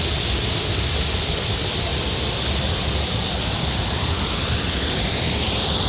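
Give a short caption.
Waterfall rushing steadily over rock ledges, a loud, even hiss of falling and churning water.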